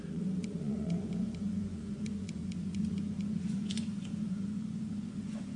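A steady low hum from a running machine, with a few faint light clicks as copper rounds are handled.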